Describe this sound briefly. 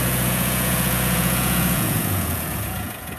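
Massey Ferguson 168 tractor's four-cylinder Perkins diesel running steadily.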